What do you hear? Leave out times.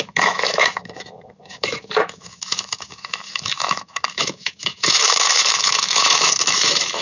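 Hands tearing open a small cardboard LEGO box, with sharp clicks and short tearing sounds.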